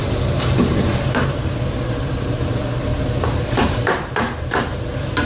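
Steel ladle stirring chicken pieces frying in ginger and garlic in a steel pan, with sharp clinks and scrapes against the pan, several in quick succession in the second half, over the sizzle of the frying and a steady low hum.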